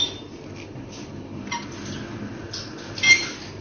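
Metal pizza-cutter wheel cutting through chin chin dough and clicking against a stone countertop. There are two sharp scrapes, the first just after the start and the second about three seconds later, with a few faint ticks between them.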